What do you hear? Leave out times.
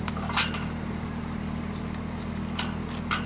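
Steady low outdoor hum.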